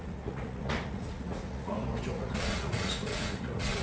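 Two sharp footsteps of hard-soled shoes on a wooden floor in the first second, then several short hissing rustles near the end.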